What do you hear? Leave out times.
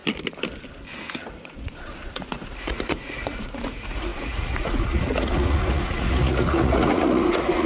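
Trek Slash mountain bike rolling fast down a dirt trail.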